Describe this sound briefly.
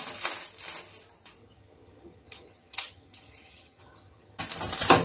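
Whole eggplant being turned by hand on a wire grill rack over a gas burner: rustling and scraping against the metal wire, with a few light clicks.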